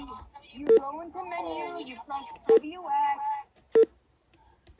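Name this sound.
radio button beep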